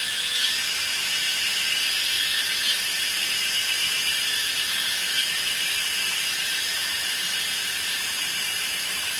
南坑橋, 埔里鎮成功里 - Cicada and Bird sounds
Cicada and Bird sounds
Zoom H2n MS+XY